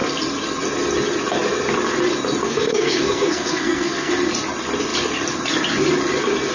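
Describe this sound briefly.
Bathroom sink tap running steadily while cold water is splashed onto the face in a post-shave rinse, with small irregular splashes.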